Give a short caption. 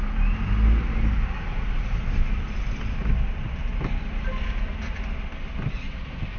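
Low engine and traffic rumble heard from inside a car waiting in a queue of trucks.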